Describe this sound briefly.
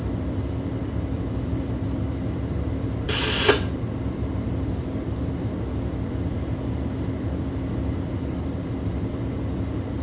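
Tugboat's diesel engine running steadily, a low drone with a steady hum, heard inside the wheelhouse.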